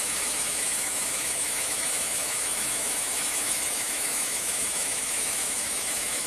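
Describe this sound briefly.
Sawmill blade cutting lengthwise through a large teak log: a loud, steady hiss of the cut over the constant hum of the saw's drive.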